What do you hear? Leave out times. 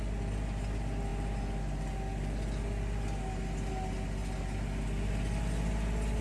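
Engine of a utility vehicle running steadily while it drives, its pitch drifting gently up and down with speed.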